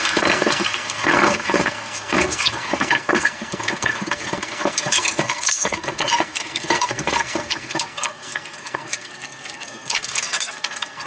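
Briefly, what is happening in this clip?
Scattered metal clanks, clicks and knocks of tools and machine parts being handled around a Bridgeport milling machine.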